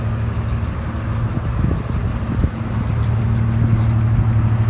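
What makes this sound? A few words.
car engine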